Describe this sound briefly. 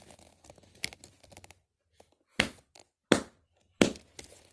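Plastic wrestling action figures handled close to a phone's microphone: rustling and rubbing.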